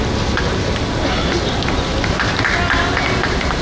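Indoor diving-pool hall ambience: a steady wash of noise from the water and the hall, with faint distant voices and scattered sharp clicks and knocks, several of them between two and three seconds in.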